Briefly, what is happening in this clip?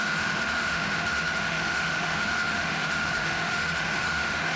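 Yamaha XT225's air-cooled single-cylinder four-stroke engine running steadily at cruising speed on the highway, loud, with wind noise rumbling unevenly over the microphone.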